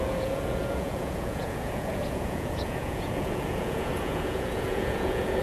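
Steady riverside outdoor ambience: a low, even rumble with a faint distant engine drone that slowly drops in pitch near the end, and a few brief faint bird chirps.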